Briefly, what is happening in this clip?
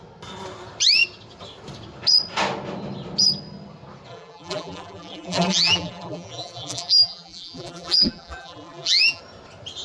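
Female canary giving its mating call.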